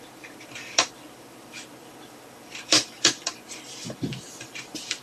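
Scattered light clicks and knocks from handling a wooden futon-drawer panel in a small room. The sharpest click comes about two and a half seconds in, with another just after it.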